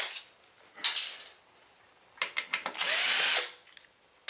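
Cordless drill-driver spinning in short bursts as it backs screws out of a laser printer's sheet-steel frame: about four runs, the longest about two and a half seconds in, each with a faint sweeping motor whine.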